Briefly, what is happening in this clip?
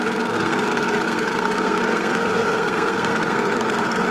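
Small homemade V4 engine, machined from scratch, running at a steady speed.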